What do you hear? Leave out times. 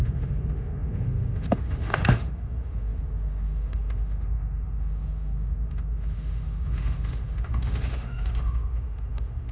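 Steady low rumble of an overnight highway bus on the move, heard inside the cabin.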